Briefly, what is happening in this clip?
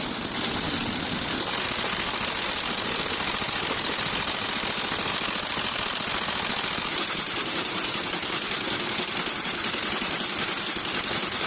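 Veteran single-cylinder motorcycle engine running on its stand with a steady mechanical clatter.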